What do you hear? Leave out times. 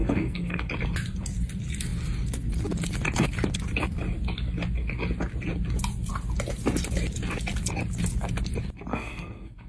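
A person biting and chewing crunchy fried food, a Hot Cheetos-coated mac and cheese bite and chicken wings, close to the microphone: irregular crunches and clicks over a low steady hum.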